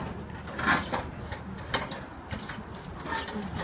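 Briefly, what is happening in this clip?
Scattered knocks and clanks of metal parts and tools as a Model T is put together by hand.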